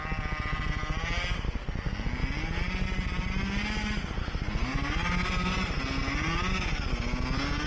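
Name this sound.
RC car engine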